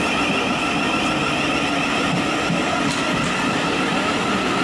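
Train running on the rails, a steady rumble with a high whine held throughout, and a couple of sharp wheel clicks about three seconds in.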